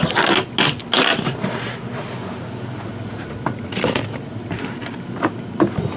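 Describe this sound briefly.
Shrink-wrapped cardboard trading-card boxes being handled and set down on a tabletop.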